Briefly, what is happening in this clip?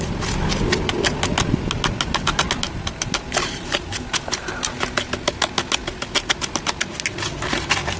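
A metal spoon stirring and mashing thick wet clay paste in a plastic tray, making wet stirring sounds with many quick clicks and taps of the spoon.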